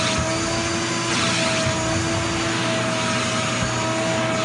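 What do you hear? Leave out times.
Ridgid 12-gallon wet/dry shop vacuum running steadily with a motor whine, its hose wand pushed back and forth over a rug picking up debris.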